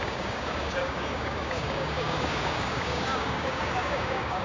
Mitte, Berlin, Deutschland - Berlin. Potsdamer Platz
Standort: Potsdamer Platz (historische Kreuzung Potsdamer Straße Ecke Ebertstraße). Blick Richtung Nord.
Kurzbeschreibung: Dichter Verkehr, Touristen, Kinder auf dem Schulausflug.
Field Recording für die Publikation von Gerhard Paul, Ralph Schock (Hg.) (2013): Sound des Jahrhunderts. Geräusche, Töne, Stimmen - 1889 bis heute (Buch, DVD). Bonn: Bundeszentrale für politische Bildung. ISBN: 978-3-8389-7096-7
Berlin, Germany, 26 April 2012, 10:30